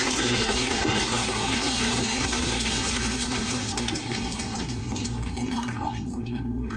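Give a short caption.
Apple-soaking water poured from a three-liter glass jar into a stock pot.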